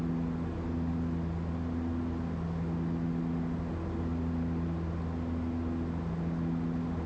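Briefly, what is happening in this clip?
The twin PT6A turboprop engines and propellers of a DHC-6 Twin Otter seaplane droning steadily in flight, heard from the cockpit: a low hum and several steady tones that swell and fade in a slow, regular throb. Power is back as the aircraft slows for its final approach.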